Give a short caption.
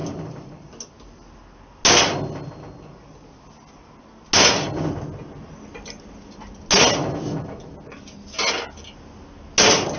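Ball-peen hammer striking a centre punch on a steel plate to mark hole centres.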